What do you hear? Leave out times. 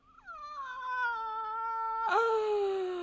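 A person's long, high-pitched wail, sliding down in pitch.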